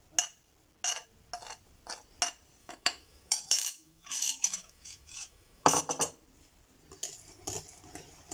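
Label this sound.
whisk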